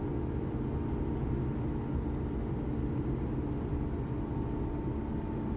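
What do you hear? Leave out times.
Scania DC13 13-litre six-cylinder diesel engine of a Scania K360IB bus running steadily with a loud drone.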